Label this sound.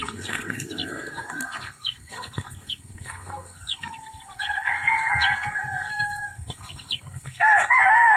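rooster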